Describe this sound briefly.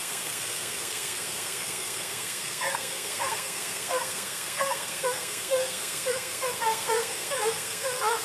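A pack of hunting dogs baying at a wild boar they are holding at bay.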